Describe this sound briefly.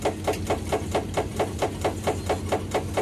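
A quick, even run of mechanical hammer blows over a steady engine drone.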